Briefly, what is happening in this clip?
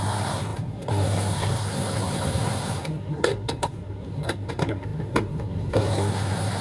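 Electric mini food chopper's motor running steadily as it purees vegetables.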